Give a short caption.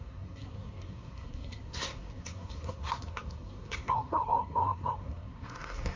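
Chickens in a pen.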